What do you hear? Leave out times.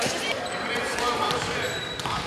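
Indistinct voices and chatter echoing in a large gymnasium, with scattered short knocks and thuds on the hardwood floor.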